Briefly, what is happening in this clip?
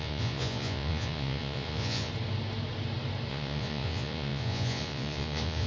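Crushed mirror glass being sprinkled from a plastic cup into a silicone coaster mold: a light, irregular patter with a few faint ticks, over a steady low hum.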